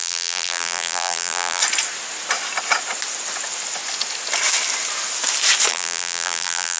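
Car-awning side poles being pulled out and handled: scattered sharp clicks and knocks with rustling, the loudest knock about six seconds in.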